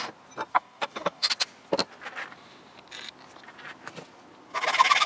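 An angle grinder cuts off, then a series of light clicks and knocks as the tool is handled. About four and a half seconds in, a steady rubbing sound starts as work on the wooden axe handle begins.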